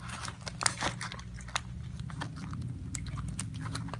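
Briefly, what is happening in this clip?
Close-up chewing of a mouthful of crispy breaded chicken sandwich, with many short, irregular crunches and crackles.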